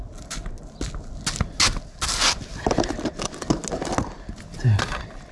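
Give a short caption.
Plastic tub of crack-repair compound being handled and its lid pulled open.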